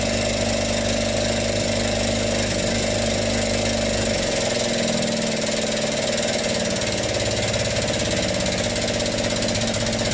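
Hydraulic shop press's pump running with a steady, rapidly pulsing hum as the ram squeezes a pair of dies into a brass plate to raise a bezel. The sound shifts about halfway through.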